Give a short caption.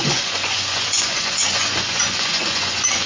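Beef and vegetable stir-fry sizzling in a frying pan, with scattered light clicks.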